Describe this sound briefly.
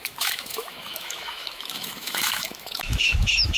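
Water splashing and trickling.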